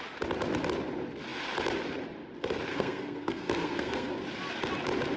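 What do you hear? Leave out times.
Aerial fireworks going off, with a dense, constant crackle of many sharp pops. The loudness jumps up suddenly a few times.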